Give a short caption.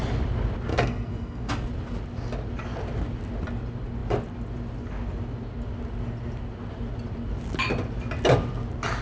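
Light, scattered clicks and taps of eggshell, a glass and a steel cocktail shaker tin being handled on a bar counter as an egg is separated and raspberries are tipped into the tin, over a steady low hum.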